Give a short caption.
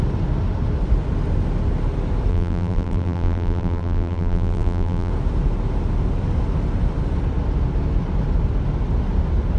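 Steady road noise inside a moving car's cabin: tyres rumbling on the concrete road deck and the engine running with a faint steady hum.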